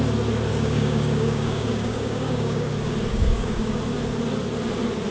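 Honey bees humming steadily at a hive entrance, with a brief low bump about halfway through.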